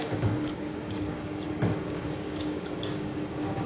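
A beagle licking vanilla ice cream from a stainless steel bowl: wet tongue strokes with irregular clicks and scrapes against the metal, about two to three a second.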